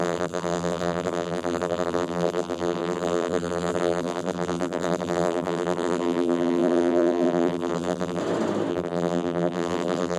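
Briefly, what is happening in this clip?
A group of motor scooters running as they pull away and ride past, their small engines revving up and falling back.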